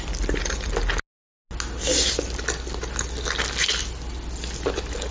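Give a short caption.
Close-miked eating: a person biting and chewing pizza, later eating noodles.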